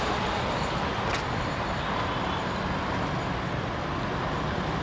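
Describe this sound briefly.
Steady road traffic noise: motorcycles, auto-rickshaws and cars driving past on a wide road.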